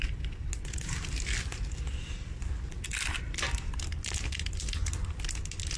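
Crinkling of a ration dark-chocolate bar's wrapper as it is handled, with a run of sharp crackles from about three seconds in.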